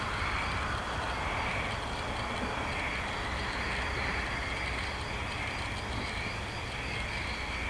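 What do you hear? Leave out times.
A chorus of insects chirping steadily, a fast pulsing trill that goes on without a break, with a low hum underneath.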